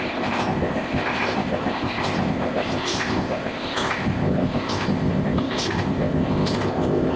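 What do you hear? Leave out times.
Electric commuter train running past, a continuous rumble of wheels and rails.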